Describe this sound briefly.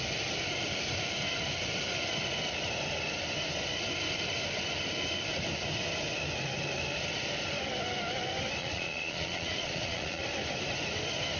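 Traxxas TRX-4 RC crawler's electric motor and gearbox whining as the truck drives, the pitch wavering up and down with the throttle.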